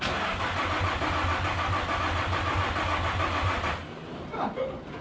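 Starter cranking a RevUp VQ35 V6 steadily for about four seconds, stopping suddenly, without the engine firing. It is a crank-no-start, which the owner suspects is a fuel problem.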